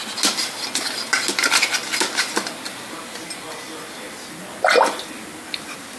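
A plastic drinking straw clicking and tapping against a ceramic water bowl, a run of light knocks over a couple of seconds, then one short, louder burst about four and a half seconds in.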